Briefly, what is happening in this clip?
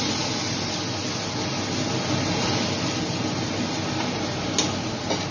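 Flour-coated pork chop sizzling steadily as it shallow-fries in oil in a nonstick pan.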